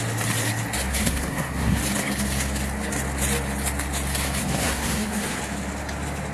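Dogs' paws running and scuffling through snow, a quick irregular series of soft steps, over a low steady hum.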